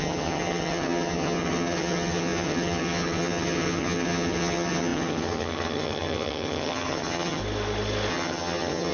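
Thai longtail boat's engine running steadily while the boat is under way.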